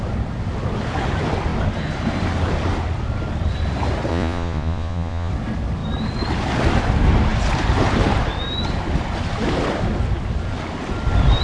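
Waves washing on a beach, with wind buffeting the microphone. Surges of surf come about halfway through and again near the end, and a few short high chirps recur every second or two.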